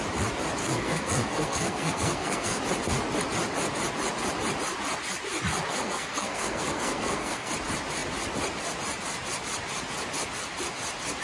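Small hand saw cutting a thin wooden pole, with quick, even rasping strokes, several a second.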